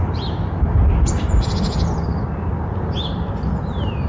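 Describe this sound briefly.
Outdoor ambience: a steady low rumble with small birds chirping and calling.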